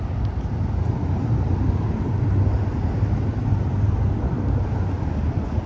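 Steady low rumble of city traffic.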